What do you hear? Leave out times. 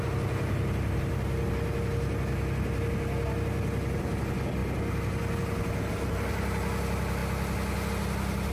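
A ferry boat's engine running steadily, heard from on board the deck as a loud, even hum.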